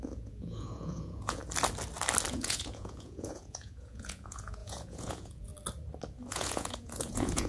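Reese's Pieces candies being crunched and chewed in the mouth, irregular crunches setting in about a second in, with some crinkling of the plastic candy wrapper.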